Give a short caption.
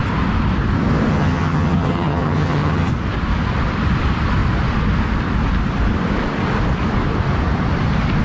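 Wind buffeting the microphone of a dog-worn action camera: a steady rushing noise, heaviest in the low end.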